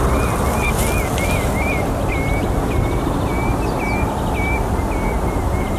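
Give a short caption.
Black-tailed godwit calling.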